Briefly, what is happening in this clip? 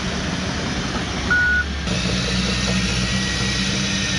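Komatsu D31P crawler bulldozer's diesel engine running steadily as it works the soil, with a thin high whine over the low engine drone.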